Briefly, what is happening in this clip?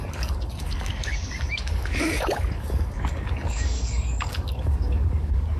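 Mute swans and cygnets feeding in the shallows: soft water dabbling and small splashing clicks.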